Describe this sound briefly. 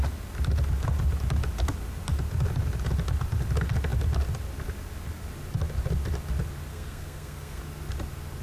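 Typing on a computer keyboard.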